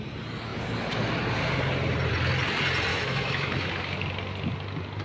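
A motor vehicle's engine running with a low hum and a hiss. It grows louder about a second in and eases off again near the end.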